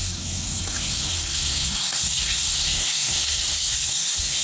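A splash of water hitting hot oil with browned onions and spices in a wok, sizzling hard while a wooden spatula stirs through it. The sizzle grows louder about two seconds in.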